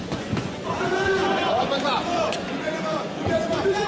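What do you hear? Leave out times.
Arena crowd voices and shouts around a boxing ring, with several sharp thuds of gloved punches landing.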